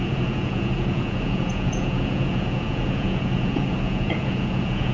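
Steady low hum and hiss of background noise, with a couple of faint ticks.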